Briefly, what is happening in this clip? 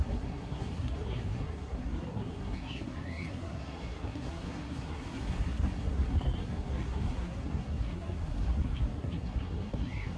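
Steady low rush of wind and lapping water.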